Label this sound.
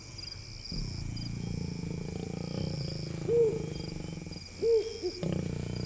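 lion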